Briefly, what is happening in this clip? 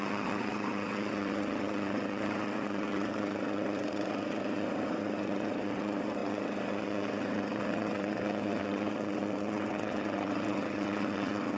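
Hughes 269-series piston training helicopter hovering and manoeuvring low: a steady engine-and-rotor drone.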